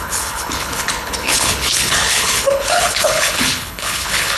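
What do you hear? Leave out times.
A dachshund playing with a plush toy.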